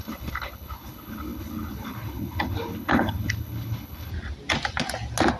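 A few sharp plastic clicks and knocks as a fused three-pin mains plug is handled and pushed into a socket adapter on a power strip. The loudest click comes about three seconds in, with a quick cluster of clicks near the end.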